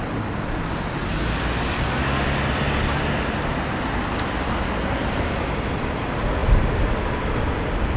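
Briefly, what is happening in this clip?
City street traffic.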